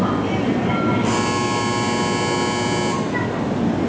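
Platform departure bell ringing steadily for about two seconds, then cutting off, while the train stands with its doors open: the signal that the doors are about to close. Station platform noise and announcement voices underneath.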